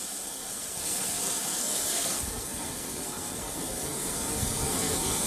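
Floodwater rushing down a street, a steady hiss of fast-moving water. About halfway through, a lower rumble joins it.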